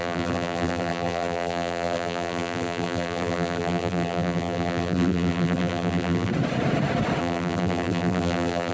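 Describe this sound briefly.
Atlantic surf breaking and washing up a sandy beach in a steady rush.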